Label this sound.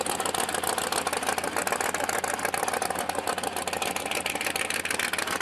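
car engine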